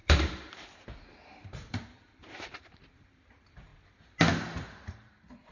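Oak kitchen cabinet doors being shut: two loud wooden bangs about four seconds apart, with several lighter knocks between and after.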